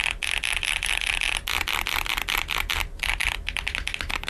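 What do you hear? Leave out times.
Typing on a PE-foam-modded Kbdfans Anode aluminium o-ring-mounted mechanical keyboard. It has lubed Darling Frankenswitches (Kailh Pro Burgundy stems in Gazzew Bobagum housings, 62 g springs) and GMK Darling keycaps.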